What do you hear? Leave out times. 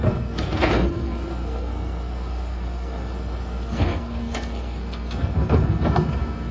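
Rear-loader garbage truck idling, with a steady hydraulic hum as the packer runs.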